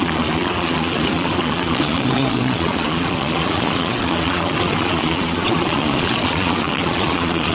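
Jacuzzi water bubbling and churning in a steady rush.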